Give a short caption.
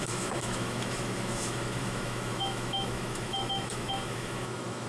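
Steady low electrical hum of a small shop, with scattered light clicks and handling noises.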